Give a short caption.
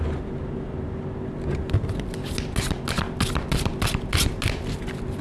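Tarot deck being shuffled by hand.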